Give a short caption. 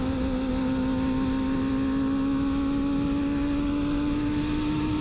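Sport motorcycle engine pulling at steady cruising revs under wind rush, heard from the rider's own bike.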